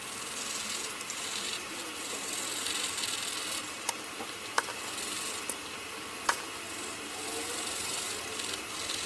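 Graphite pencil scratching across paper in shading strokes. Four sharp clicks come in the middle.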